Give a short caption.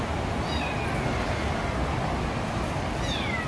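Kittens mewing.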